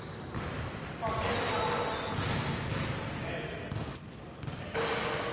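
Basketball bouncing on a hardwood gym floor, with indistinct voices echoing in a large hall.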